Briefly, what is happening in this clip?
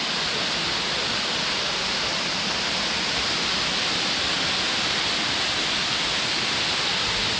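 Waterfall pouring into a rock pool: a steady, loud rush of falling water that grows slightly louder over the stretch.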